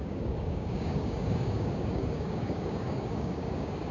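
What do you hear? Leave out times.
Sea surf washing onto the beach.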